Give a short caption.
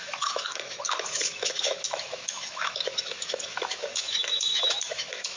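Fingers squishing and stirring wet clay paste, made from clay pots soaked in water, in a glass bowl: a dense run of small wet squelches and sticky clicks.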